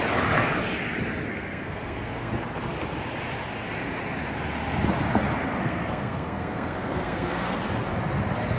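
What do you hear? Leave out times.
Street traffic.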